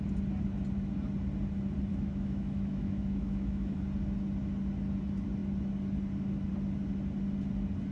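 Boeing 737-700 cabin noise from a forward window seat: its CFM56-7B turbofans give a steady hum with one strong low tone over an even rumble. The level holds steady, with no spool-up or change.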